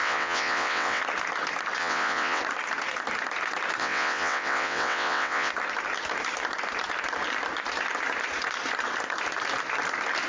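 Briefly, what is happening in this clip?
Small audience applauding steadily, a dense patter of hand claps that holds at the same level throughout.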